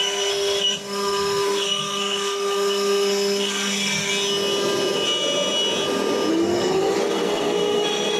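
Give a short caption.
ShopBot CNC router running with its spindle whining over a steady rushing noise as the bit cuts.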